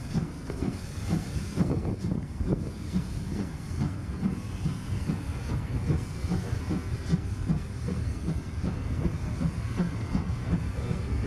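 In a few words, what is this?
steam locomotive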